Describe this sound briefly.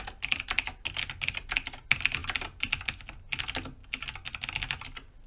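Typing on a computer keyboard.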